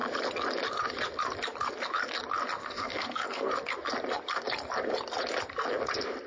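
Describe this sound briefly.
Close-miked wet chewing of cooked octopus tentacle: a dense stream of small, sticky smacking clicks, broken by a few brief pauses.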